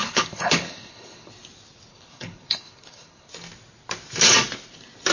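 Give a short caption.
Dell Latitude 6430u bottom cover being fitted and pressed back onto the laptop base by gloved hands: scattered clicks and light scraping.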